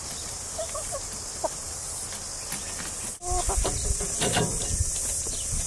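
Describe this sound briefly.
Chickens clucking in short, scattered calls over a steady high hiss.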